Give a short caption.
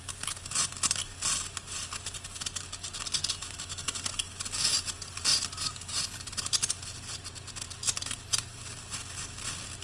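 Quick, irregular scraping and scratching of a trowel spreading thinset over Kerdi-board waterproofing board, mixed with the crinkle of the Kerdi-band membrane strip being pressed into the wet thinset.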